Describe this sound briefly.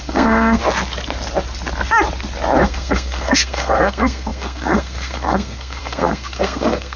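A litter of young puppies grunting and squeaking while nursing: many short calls in an irregular stream.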